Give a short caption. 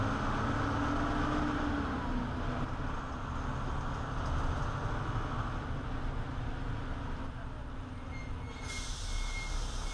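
City bus driving along a street, heard from inside the cabin near the front: the engine runs under a steady wash of road and tyre noise, its note rising and falling as the bus changes speed.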